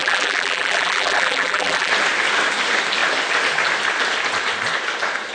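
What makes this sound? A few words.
applause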